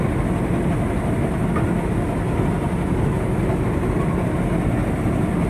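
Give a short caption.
Tractor-mounted combine harvester running steadily while its unloading auger empties paddy into a trolley: continuous engine and rattling machinery noise.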